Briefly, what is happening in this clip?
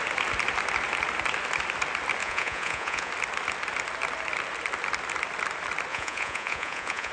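Audience applauding.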